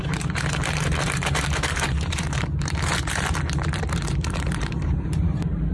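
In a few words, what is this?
snack wrapper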